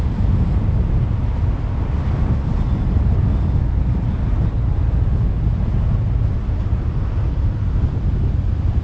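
Steady rumble of wind buffeting a car-mounted GoPro's microphone under a foam wind muffler, mixed with the tyre and road noise of a car driving along a city street.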